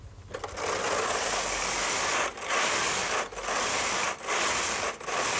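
Brother KH-950i knitting machine carriage being pushed back and forth across the needle bed, knitting rows of a two-colour Fair Isle pattern: a steady rasping rush that starts about half a second in. The first pass is longer, then about one pass a second, each broken by a short pause as the carriage reverses.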